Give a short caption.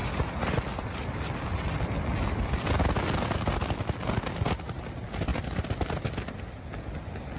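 Wind buffeting the microphone: a loud, continuous rumble with dense crackling.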